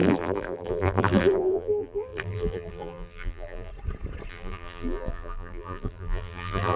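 Water splashing against a swimmer and an action camera at the surface, turning to muffled underwater gurgling and bubbling once the camera goes under about one and a half seconds in, then splashing again as it breaks the surface near the end.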